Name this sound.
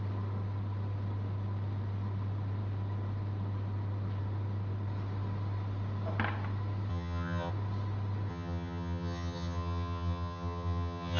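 spatula mixing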